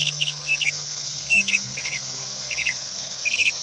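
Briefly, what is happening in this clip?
Insects, crickets by their sound, droning steadily, with birds chirping in quick repeated runs.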